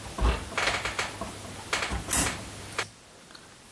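Small plastic and metal parts of an RC helicopter rotor head clicking and tapping as they are handled and fitted together, with the sharpest click a little over two seconds in. The sound stops abruptly at about three seconds.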